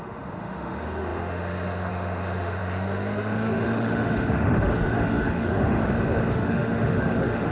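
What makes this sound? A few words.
scooter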